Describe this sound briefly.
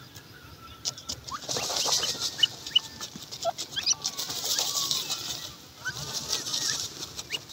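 Grey francolins dust-bathing in dry soil: repeated bursts of rustling, scattering dirt as the birds flap and wriggle in the dust.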